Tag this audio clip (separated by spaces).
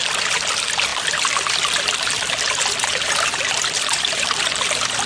River Water Nature waterfront naturesounds